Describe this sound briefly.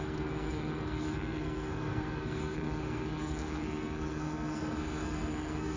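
An engine running at a constant speed, a steady hum with several tones.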